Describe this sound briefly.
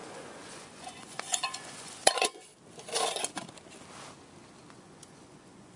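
Metal camp mugs and cookware clinking as they are handled.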